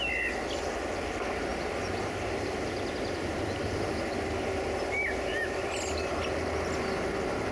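Distant diesel locomotive running, a low steady rumble as the train approaches, with a steady hum coming in about halfway through. Small birds chirp briefly at the start and again about four and a half seconds in.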